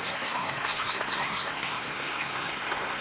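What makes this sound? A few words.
animal call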